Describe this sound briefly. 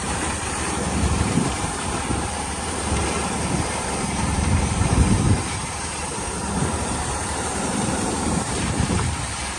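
A boat's engine running steadily, heard from the open deck, with uneven wind noise on the microphone.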